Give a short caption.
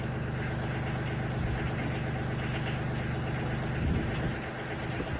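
Kioti CK30 compact tractor's three-cylinder diesel engine idling steadily.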